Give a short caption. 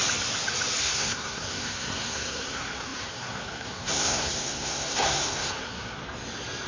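Compressed-air paint spray gun hissing as it sprays paint.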